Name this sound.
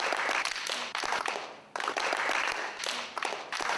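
clapping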